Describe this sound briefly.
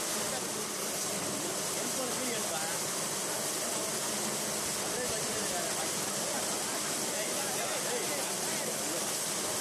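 Steady, loud rushing of water in a cooling tower, with water churning through a concrete channel around a stainless-steel vortexing flow tube.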